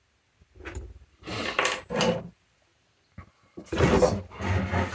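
3D-printed plastic fan housing being handled, rubbing and scraping on a cardboard sheet: a short scrape about a second in, two louder scrapes around two seconds, then a longer stretch of rough scraping near the end.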